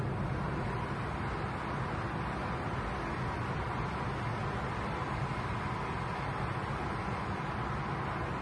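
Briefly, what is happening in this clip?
Steady road noise inside a car's cabin as it drives through a highway tunnel: tyre and engine drone with a thin, steady whine, unchanging throughout.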